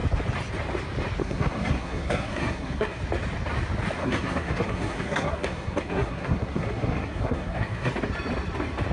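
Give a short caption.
Passenger train car rolling along the track: a steady rumble with wind and wheel clicks over the rail joints.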